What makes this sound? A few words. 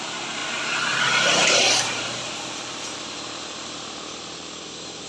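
road traffic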